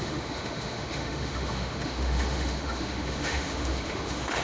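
Pool water trickling and sloshing as a person steps down a steel ladder into the pool, with one sharp knock near the end.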